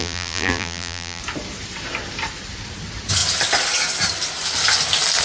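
Hot cooking oil in a kadai, faint at first with scattered small crackles. About two and a half seconds in it turns into a louder, denser frying sizzle.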